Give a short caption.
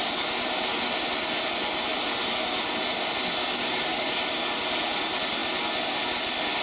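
Six-wheel ATV's engine running with a steady drone.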